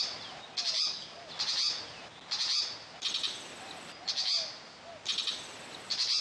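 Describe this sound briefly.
Burmese shrike calling, from a decoy-call recording.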